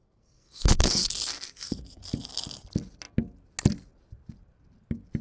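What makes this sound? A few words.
phone handling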